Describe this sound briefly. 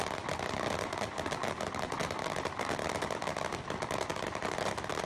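Aerial fireworks going off in a dense, continuous run of rapid crackling pops.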